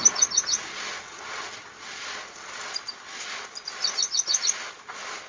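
A bird giving a quick run of high chirps, about seven notes in under a second, heard twice: at the start and again about four seconds in.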